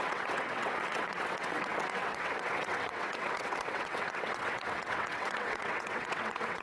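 Audience applauding: dense, steady clapping with no pause.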